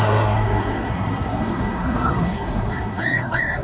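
Two-month-old puppies whimpering: a few short, high-pitched whines near the end, over steady traffic noise. A low engine hum fades out in the first second.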